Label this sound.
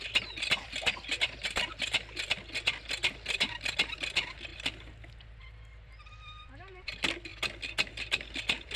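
diesel engine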